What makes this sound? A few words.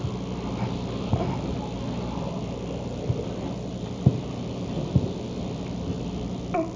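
baby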